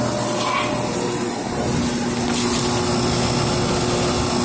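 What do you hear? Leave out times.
1994 Rheem Classic 2-ton outdoor air-conditioner unit running: a steady electrical hum from the compressor under the rush of the condenser fan's air.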